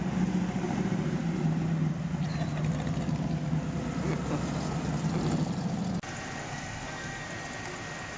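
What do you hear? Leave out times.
Hot rod engine running while under way, heard from on board.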